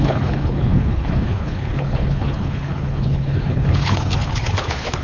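A boat engine running steadily at trolling speed under wind and water noise. About three and a half seconds in, a rougher, crackly hiss of wind or water joins it.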